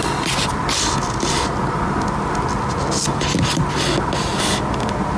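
Paper pages of a paperback manga volume rustling softly as a page is turned by hand, with a couple of light taps about three and a half seconds in.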